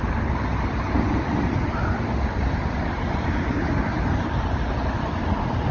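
Steady road traffic: the engines and tyres of passing cars and heavier vehicles, a continuous low rumble with no single vehicle standing out.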